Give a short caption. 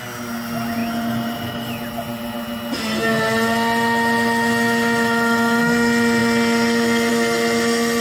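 CNC router spindle running at 12,000 rpm with a steady whine.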